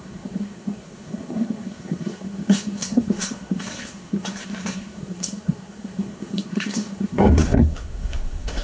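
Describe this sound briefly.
A wooden door being shoved open: scattered knocks and scrapes.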